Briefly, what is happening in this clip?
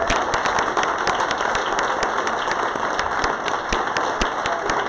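Room of people applauding, many hands clapping together, slowly fading as it goes on.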